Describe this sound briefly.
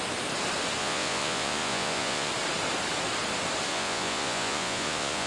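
Whitewater rushing through a narrow rock gorge: a steady, even rush of falling, churning river water.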